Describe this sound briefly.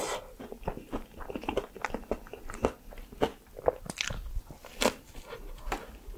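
A person biting into and chewing crisp Hong Kong egg waffle: many short crunches, close together, with chewing in between.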